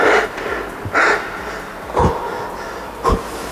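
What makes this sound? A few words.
breathing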